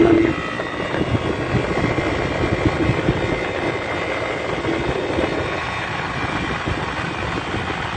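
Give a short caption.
Window-type air conditioner running, its fan and compressor giving a steady whirring hum with several steady tones, on test with a newly fitted thermostat.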